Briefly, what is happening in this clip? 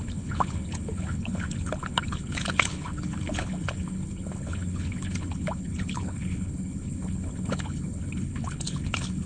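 Muddy water rushing steadily through a narrow channel into a fish trap, with fish splashing and slapping in the shallow water again and again.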